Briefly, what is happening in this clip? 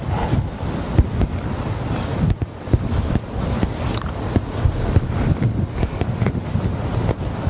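Microphone handling and rubbing noise: a loud, low rumbling rustle with many crackles and knocks as the wearer moves.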